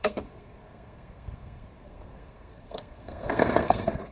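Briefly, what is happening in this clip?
Briggs & Stratton Classic push-mower engine being pull-started.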